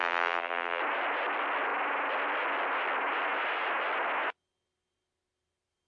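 Steady radio static hiss over the aircraft's headset intercom audio. It cuts off suddenly about four and a half seconds in, leaving near silence.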